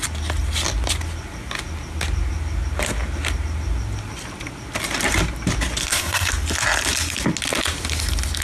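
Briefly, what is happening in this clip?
A baseball card pack wrapper being torn open and crumpled by hand.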